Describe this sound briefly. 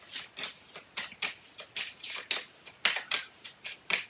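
A deck of rune cards being shuffled by hand.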